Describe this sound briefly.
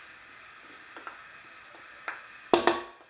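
A wooden spoon knocking and scraping against a frying pan as sliced bell peppers and onion are stirred. Light clicks come first.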